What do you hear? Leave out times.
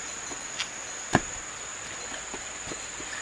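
A steady high insect drone, with a few sharp knocks from concrete blocks and stones being handled in masonry work.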